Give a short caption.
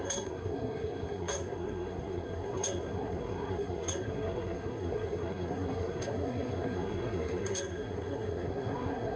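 Idling diesel locomotive engine, a steady hum.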